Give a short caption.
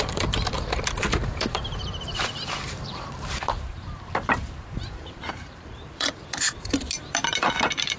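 Hands opening and rummaging in a hard-sided camping cooler.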